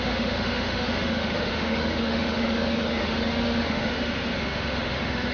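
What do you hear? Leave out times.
Garden tractor engine running steadily at constant speed, powering the homemade front loader's hydraulics while the bucket cylinder is worked.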